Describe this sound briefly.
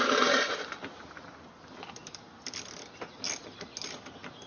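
Hand ratchet and socket unscrewing a bumper-cover bolt at the wheel well.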